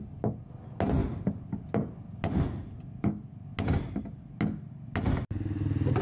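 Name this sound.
hammer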